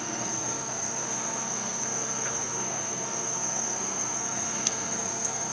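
Steady high-pitched electrical whine with a faint low hum underneath, the constant background noise of the recording, with two faint ticks near the end.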